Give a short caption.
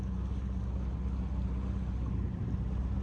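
Outboard motor of a center-console boat running at low speed, a steady low drone under wind on the microphone and water noise.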